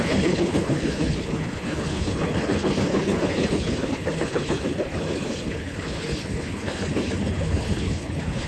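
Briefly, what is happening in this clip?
Steel gondola cars of a unit coal train rolling past at track side.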